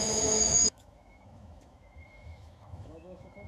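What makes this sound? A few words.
train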